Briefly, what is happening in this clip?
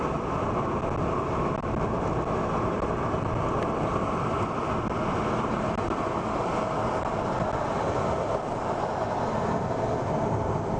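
Steady road noise of a car at highway speed heard from inside the cabin.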